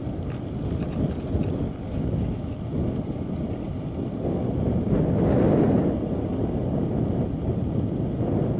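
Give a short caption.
Bicycle riding on asphalt, heard from the handlebars: tyre and road noise mixed with wind buffeting the microphone, steady but uneven.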